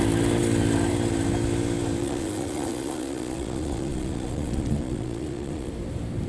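Ryan Lawnaire core aerator's Honda engine running steadily as the walk-behind machine pulls away, its sound slowly fading.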